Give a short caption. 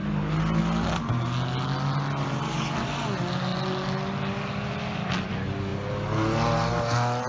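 GT4 racing cars passing one after another at race speed, engines revving hard and changing gear, the pitch rising and falling as each goes by. There are several louder passes.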